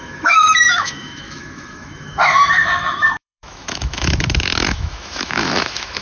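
A small dog gives two short, high-pitched whining cries about two seconds apart. After a break, a nylon down jacket rustles as it is handled at its zipper.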